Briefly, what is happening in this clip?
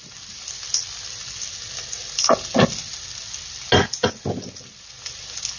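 Chopped garlic sizzling in fat in a nonstick pot, with a faint steady hiss, while a wooden spoon stirs it, knocking and scraping against the pot.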